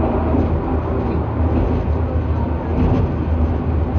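Penang Hill Railway funicular car running downhill: a steady, loud low rumble of the car's wheels on the rails, heard from inside the car.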